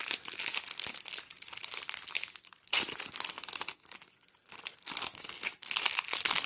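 Clear plastic wrapper of a trading-card hanger pack crinkling and tearing as it is peeled off the stack of cards, with a brief pause about four seconds in.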